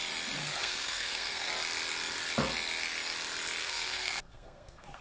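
Small cordless pet hair clippers running with a steady buzz while trimming a dog's coat, with one brief click about halfway, then switched off about four seconds in.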